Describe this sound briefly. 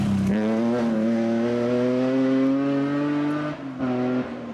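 Rally car engines at full throttle: a BMW 3 Series rally car accelerating hard, its engine note rising steadily through a gear.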